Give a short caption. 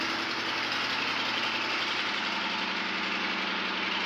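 Steady machine noise like an engine running.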